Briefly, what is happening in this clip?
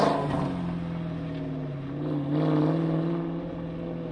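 2003 Ford Mustang Mach 1's V8 through an aftermarket exhaust, loud, accelerating hard away.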